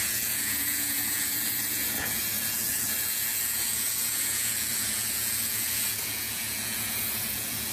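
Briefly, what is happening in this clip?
CNC plasma cutter torch cutting sheet steel: the plasma arc and its air make a loud steady hiss.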